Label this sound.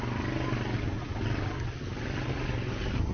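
street traffic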